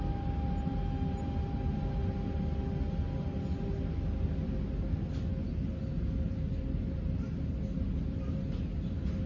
Sound of a Turkish metro. Includes door opening and closing, metro rattle, some passengers, and stop annoncements in Turkish.